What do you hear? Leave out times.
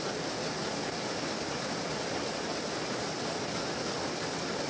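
Shuttleless looms weaving terry towels, running at full speed with a loud, steady, dense mechanical clatter.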